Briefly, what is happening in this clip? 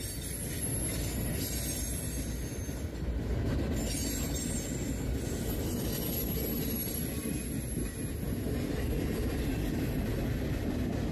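A string of empty flatcars rolling past: a steady rumble of steel wheels on rail, with clicks and clatter as the trucks cross rail joints, and a thin, high wheel squeal coming and going.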